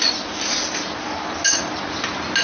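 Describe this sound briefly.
A plastic spoon stirring thick slime in a glass bowl.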